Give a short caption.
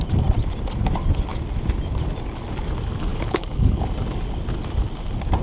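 Mountain bike ridden over bumpy grass and dirt: a steady low rumble of tyres and wind on a chest-mounted action camera, with knocks and rattles from the bike over the bumps.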